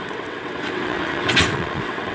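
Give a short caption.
Powder bag-filling machinery running.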